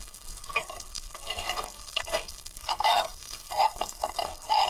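A knife scraping and clinking against a cast iron pan as cooked trout meat is worked off it, with two sharper knocks, one about three seconds in and one near the end.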